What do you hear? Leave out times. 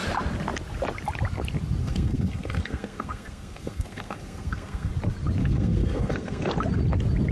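Small boat moving on a lake: water splashing and lapping at the hull, with scattered knocks and clatter in the boat.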